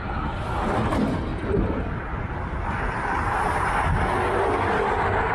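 Wind rumbling on a head-mounted action camera's microphone while a bicycle rolls over rough ground. A louder rush of noise builds from about halfway in.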